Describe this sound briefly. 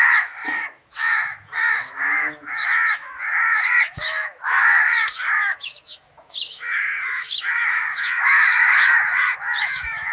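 Crows cawing almost without pause, many calls overlapping.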